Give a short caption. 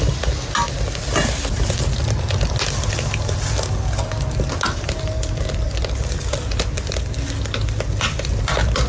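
Pot of shrimp and papaya soup simmering over a charcoal fire under a steady low rumble.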